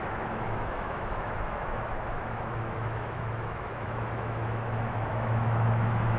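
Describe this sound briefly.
Saab 340 twin-turboprop at takeoff power, climbing out and passing overhead.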